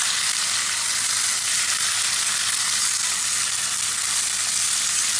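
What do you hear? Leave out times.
Sliced gourd sizzling as it fries in a stainless steel pan, stirred with a metal spoon.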